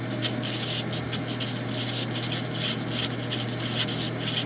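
Felt-tip pen writing on paper: a run of short pen strokes, over a steady low hum.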